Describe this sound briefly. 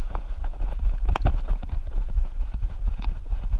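Rhythmic knocking and thumping from a camera strapped to a running dog, jolted with each stride, over a steady low rumble of wind and handling noise on the mount.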